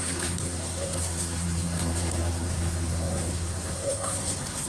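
Baby rabbits chewing a kale leaf: small, crisp crunching clicks, scattered and irregular, over a steady low hum. Short, low warbling sounds come every second or so.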